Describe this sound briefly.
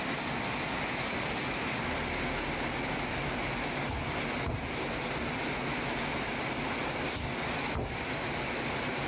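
Steady rain falling, a loud even hiss with no let-up.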